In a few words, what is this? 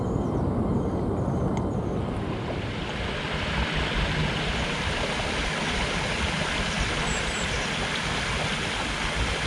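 stream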